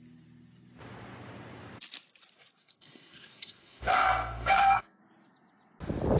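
Young Shetland sheepdog barking twice in quick succession, about three and a half seconds in. Short stretches of quieter background noise come before, and a loud burst of noise follows near the end.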